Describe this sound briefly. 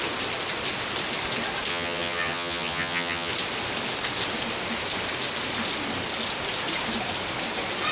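Heavy rain falling steadily, a dense even hiss of rain on roofs and floodwater.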